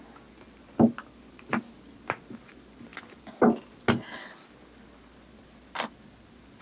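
A deck of fortune-telling cards being handled and laid out on a table after shuffling: a scattering of light taps and clicks a second or so apart, with a short papery slide about three and a half seconds in.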